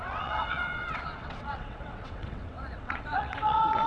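Men shouting across a football pitch: one long call just after the start and another near the end, with a few sharp knocks between.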